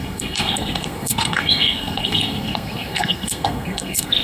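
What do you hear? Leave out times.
Fingers squeezing pearls out of a freshwater mussel's wet flesh, with many small clicks and wet squelching sounds, while birds chirp in the background.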